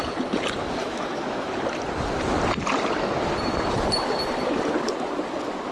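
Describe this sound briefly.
Shallow river water rushing steadily over stones around wading legs.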